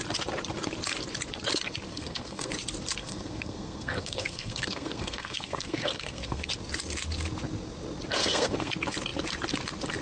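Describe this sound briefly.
Eating raw giant red shrimp: shells peeled and cracked by hand, with wet sucking of the heads and chewing. Irregular crackles and clicks come in busier spells with short lulls between them.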